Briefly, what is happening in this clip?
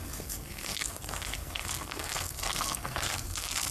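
Wooden spoon stirring grated zucchini, carrot and potato with flour in a glass bowl: rapid wet crunching and squishing of the shredded vegetables.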